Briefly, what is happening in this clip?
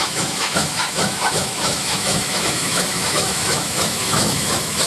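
Bulleid 'West Country' class three-cylinder steam locomotive 34007 'Wadebridge' getting under way and drawing closer.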